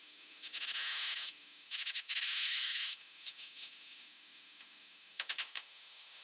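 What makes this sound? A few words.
woodworking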